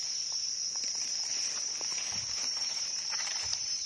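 Steady high-pitched drone of insects, with soft scraping and crunching of a small knife digging into soil and leaf litter.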